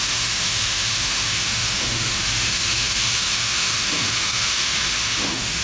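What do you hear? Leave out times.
Steam locomotive moving off: its cylinder drain cocks blow a steady, loud hiss of steam.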